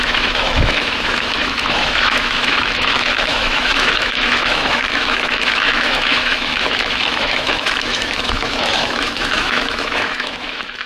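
Mountain bike riding over a dirt trail: a steady crunch of tyres on dirt and gravel with small crackles and knocks, fading out near the end.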